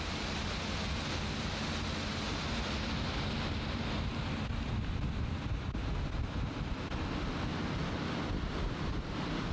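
Motor cruiser running at about 17 knots: wind buffeting the microphone over the rush of water along the hull and the low rumble of its twin Volvo Penta D6 diesel sterndrives. The wind buffeting gets gustier from about halfway through.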